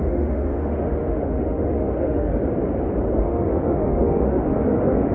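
Distant jet noise from an F/A-18 fighter on its landing approach: a steady rumble that slowly grows louder as the jet nears.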